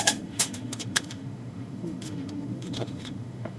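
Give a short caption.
Light metal clinks and scrapes as a fork handles the thin metal parts of a backpacking alcohol stove, setting the simmer ring in place.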